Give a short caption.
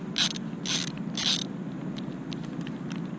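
Ratcheting screwdriver with a number one Phillips bit backing out a screw.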